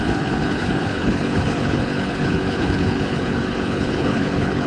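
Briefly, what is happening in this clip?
A vehicle engine running on the move.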